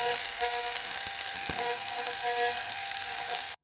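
A small motor running with a steady, loud hiss and faint whining tones, cutting off suddenly near the end.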